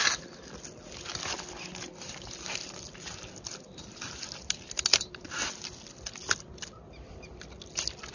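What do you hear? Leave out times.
A hand squeezing and mixing a moist fish-bait mash in a stainless steel bowl: irregular wet squelching and crunching, with a few sharp clicks.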